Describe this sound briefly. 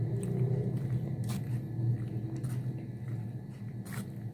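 A metal spoon stirring oiled boiled macaroni in a stainless-steel mesh strainer: the soft squelch of the pasta, with scattered sharp clicks where the spoon knocks the strainer.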